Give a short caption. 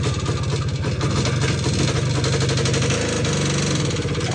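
IZh Planeta 3 motorcycle's single-cylinder two-stroke engine running steadily.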